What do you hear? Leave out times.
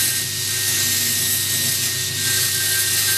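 Angle grinder with a thin cut-off disc cutting into a steel saw blade in short bursts, the disc running up and dropping off between cuts.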